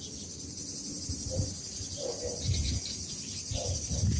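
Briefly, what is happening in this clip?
Steady high-pitched chorus of insects trilling in the background.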